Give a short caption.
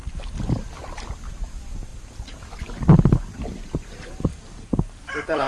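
A rooster crowing.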